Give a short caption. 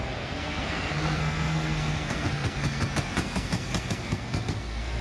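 Street traffic: city buses and cars driving past.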